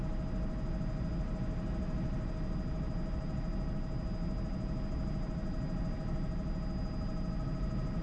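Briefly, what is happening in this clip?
Helicopter in flight heard from inside the cabin: steady rotor and turbine noise, with a constant high whine over it.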